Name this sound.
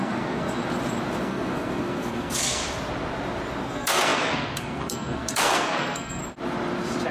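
gunshot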